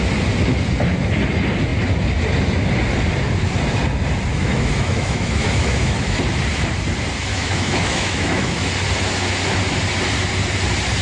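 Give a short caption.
Hydraulic brush-cleaning machine working inside an open gondola railcar, its rotating brushes scrubbing residue off the steel floor.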